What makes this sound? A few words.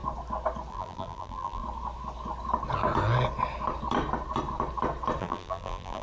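stir stick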